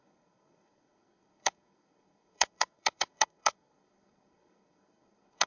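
Computer mouse clicking: a single click, a quick run of six clicks about a second later, and one more click near the end.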